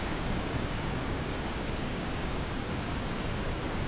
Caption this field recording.
August 10th 2022, Uiam Dam after heavy rains